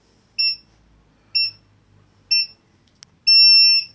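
Reebok GT40 treadmill console beeping its start countdown: three short high beeps about a second apart, then one longer beep, the signal that the belt is about to start.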